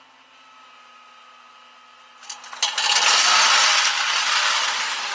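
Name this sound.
chain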